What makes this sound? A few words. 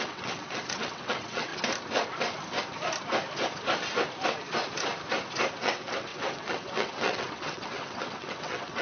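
stationary engine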